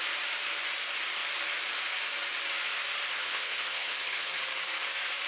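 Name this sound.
angle grinder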